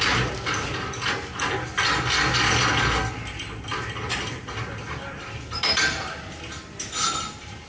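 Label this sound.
clicks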